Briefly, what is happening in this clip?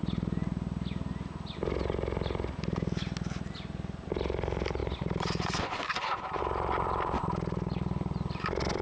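Cheetah purring loudly and continuously, close to the microphone.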